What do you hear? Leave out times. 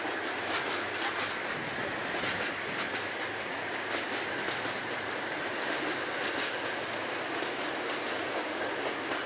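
Freight cars of a passing train rolling by with steady wheel clatter and a high wheel squeal.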